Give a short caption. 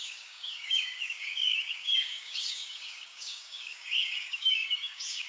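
Small birds chirping.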